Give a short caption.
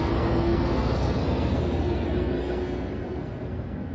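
Road traffic: cars and pickup trucks passing.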